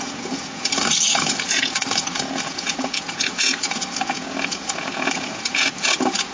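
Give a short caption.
Grouting work on ceramic subway wall tile: irregular short scrapes and rubs of a tool dragged over the tile surface.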